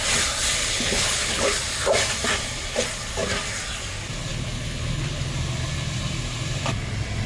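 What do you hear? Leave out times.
A metal spoon stirring and scraping in an aluminium pot, with many sharp clinks against the metal, while herb paste and meat sizzle frying in the pot.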